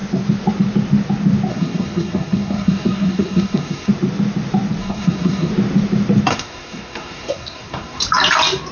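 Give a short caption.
Gyuto kitchen knife blade being stroked back and forth on a wet Koma Nagura natural sharpening stone.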